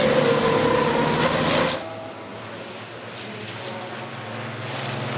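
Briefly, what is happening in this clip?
Diesel race truck engines running hard at high revs as the trucks pass close by, the engine note wavering up and down.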